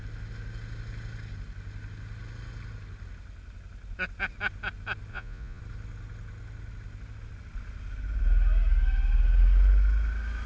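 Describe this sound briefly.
ATV engine running at low speed along a muddy trail, a low steady rumble.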